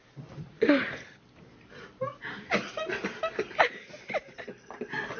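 Laughter and chuckling, in short broken bursts, with a few scattered words mixed in.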